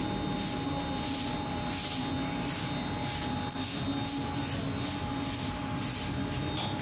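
Brushless motors of an X8 coaxial octocopter spinning its propellers at low throttle while it sits on the ground: a steady hum with a faint whine, under a hiss that swells about two or three times a second.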